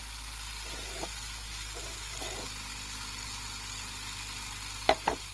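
Pulse motor running with a steady low hum, its bifilar pancake coil pulsed at about 14 volts. Two sharp clicks come a little over four and a half seconds in.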